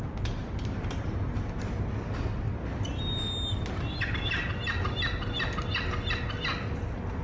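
Juvenile herring gull calling: a short high whistle, then a quick run of about ten high, piping calls at roughly four a second, which stops abruptly near the end. A few faint clicks come earlier.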